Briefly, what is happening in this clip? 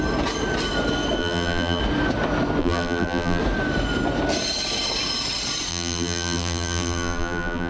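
Double-deck electric passenger train rolling slowly through station trackwork, its wheels squealing on the curves and switches.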